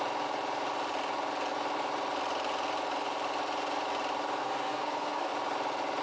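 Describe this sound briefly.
Hotpoint Ultima WT960 front-loading washing machine spinning its drum at about 1400 rpm: a steady, loud motor whine and drum rumble. The load of three pairs of trousers is spinning unbalanced.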